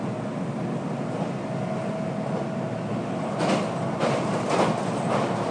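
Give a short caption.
Running noise of a passenger train heard from inside the carriage: a steady rumble of wheels on rail.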